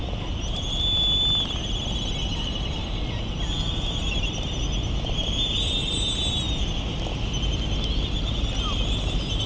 United States Minor Outlying Islands - Laysan albatross soundscape ...
Laysan albatross soundscape ... Sand Island ... Midway Atoll ... recorded in the lee of the Battle of Midway National Monument ... open lavalier mics either side of a furry covered table tennis bat used as a baffle ... laysan albatross calls and bill rattling ... very ... very windy ... some windblast and island traffic noise ...